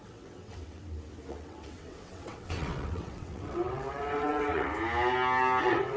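Cattle mooing: one long, drawn-out moo starts about halfway through, rising in pitch at first and then held steady.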